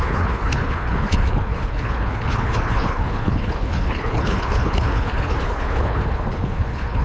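Wind rushing over a bicycle-mounted action camera's microphone while riding, a steady low rumble with scattered small ticks and rattles from the bike and its mount.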